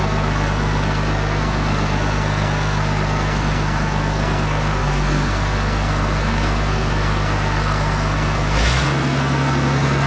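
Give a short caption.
Farm tractor engine running as the tractor is driven, its engine speed stepping up and down several times.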